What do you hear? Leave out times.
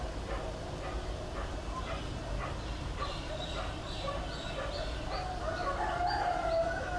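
Birds calling outdoors: short high chirps throughout.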